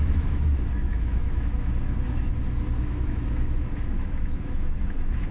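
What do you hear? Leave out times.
Scania OmniCity city bus under way, heard from inside.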